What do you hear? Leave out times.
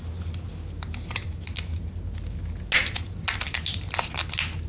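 Unboxing handling sounds: a stylus's cardboard box and plastic tray being slid apart and rustled, with scattered knocks and clicks as the pieces and the tablet are picked up and set down.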